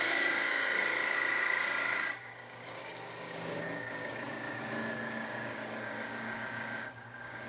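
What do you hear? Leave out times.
Wood lathe spinning a wooden box blank while a turning tool cuts into it in four passes, a loud scraping rasp with a high ringing tone.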